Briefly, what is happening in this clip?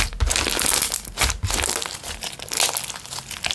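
Thick, creamy slime with small crunchy bits mixed in, stretched, pressed and pulled by hand, giving irregular bursts of crackling and crinkling.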